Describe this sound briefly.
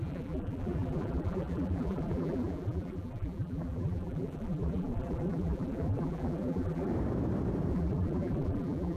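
Beach ambience.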